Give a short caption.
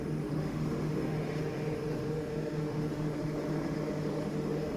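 Twin turboprop engines of a small commuter airplane running steadily on the ground, heard inside the cockpit: an even drone with a strong held tone over a low hum.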